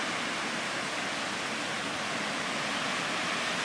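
Steady, even rush of ocean surf, with no single wave breaks standing out.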